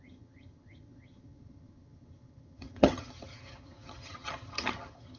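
A hardcover picture book being moved and set aside: one sharp knock about two and a half seconds in, then rustling and a few lighter knocks of handling. Before that there is a quick run of faint, short high chirps.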